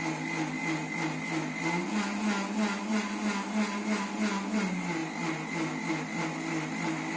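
Electric mixer grinder running, blending a thick avocado shake in its steel jar. Its motor hum rises slightly in pitch about one and a half seconds in, drops back about four and a half seconds in, and cuts off shortly before the end.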